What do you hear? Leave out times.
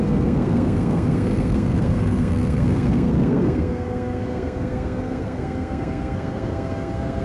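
Yamaha FZR600R's inline-four engine running at road speed, with wind noise.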